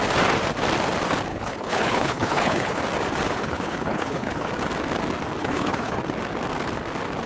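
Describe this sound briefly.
Wind buffeting the microphone: a loud, steady rushing noise with gusts that swell and ease.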